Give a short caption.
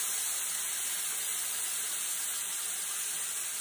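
Cooked beef and gravy sizzling and hissing steadily as they are poured from a pressure cooker into a frying pan of hot oil.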